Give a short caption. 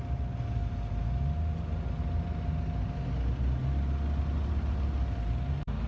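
Steyr-Puch Pinzgauer 710M army truck's air-cooled four-cylinder petrol engine running under load as it drives over rough ground.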